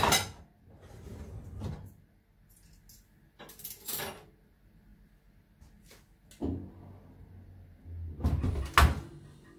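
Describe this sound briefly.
Household handling sounds.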